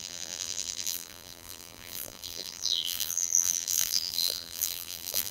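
A songbird singing: a rapid high trill, then a louder short phrase of falling high notes.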